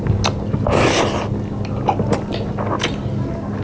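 Close-miked eating sounds: people chewing chicken curry and rice with scattered wet mouth clicks and smacks, and a short breathy noise about a second in.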